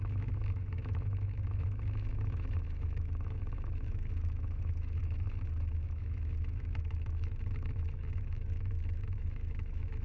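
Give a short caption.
Can-Am Outlander 1000 XT-P ATV's V-twin engine running at a steady speed as the quad rides along, a deep low rumble that holds even with no revving.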